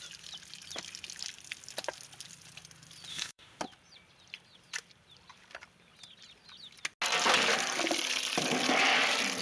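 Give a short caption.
Heavy cleaver chopping through a pork leg on a thick wooden chopping block.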